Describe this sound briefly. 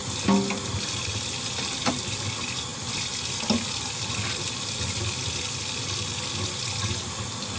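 Kitchen tap running steadily into a sink while dishes are washed by hand, with a few sharp clinks of dishes against each other.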